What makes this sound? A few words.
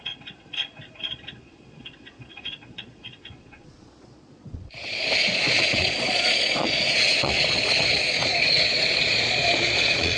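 steam locomotive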